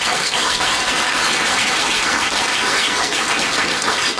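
Audience applauding: dense, steady clapping from a hall full of people.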